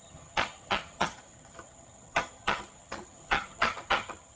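Mallet striking a wood-carving chisel as it cuts into a solid wood block: sharp taps, a quick run of three, a pause of about a second, then a longer run of taps. A thin steady high-pitched tone is present throughout.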